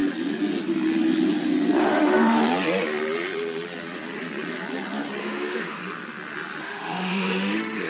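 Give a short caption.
Motocross dirt bike engines revving on a race track.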